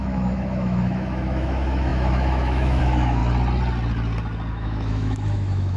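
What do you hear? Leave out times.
Heavy Mitsubishi Fuso truck diesel engine working hard with a loaded palm-fruit truck stuck in deep mud on a climb.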